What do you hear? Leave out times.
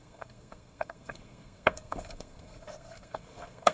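Small screwdriver turning out the screws on the back of a GTX 680 graphics card: irregular light clicks and ticks of the driver on the screws, with brief scraping between them.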